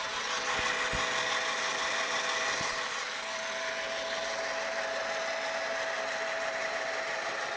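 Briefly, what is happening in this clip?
The robot's hacked XU1 drill motor running at a steady speed with an even whine.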